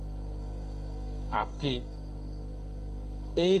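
Steady electrical mains hum, a low buzz that runs under the recording. A short voice sound breaks in about one and a half seconds in, and speech resumes near the end.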